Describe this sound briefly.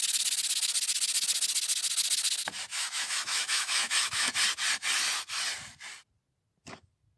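Steel wool pad and damp sand scrubbed by hand against a rusty steel crosscut saw blade, scouring off the rust.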